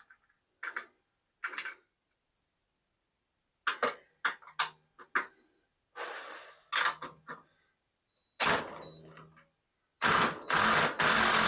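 Cordless drill driving a fastener into the overhead beam and rafter: a few short trigger bursts, then a loud steady run for about two seconds near the end. Scattered knocks and clicks of handling the tool and beam come first.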